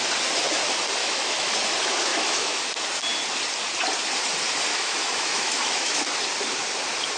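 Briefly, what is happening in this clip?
Gentle sea waves washing on a sandy shore.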